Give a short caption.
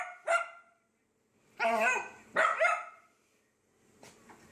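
A small dog barking in play: three quick high-pitched yaps.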